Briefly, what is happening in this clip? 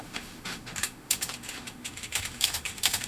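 Typing on a computer keyboard.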